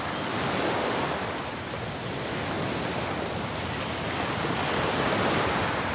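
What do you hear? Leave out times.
Sea waves washing onto a shore.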